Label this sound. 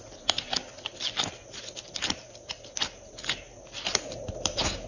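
slime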